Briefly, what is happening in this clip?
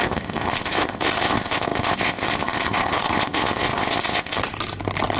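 Thin clear plastic bags being crinkled and pulled open by hand to unwrap miniature toy pieces.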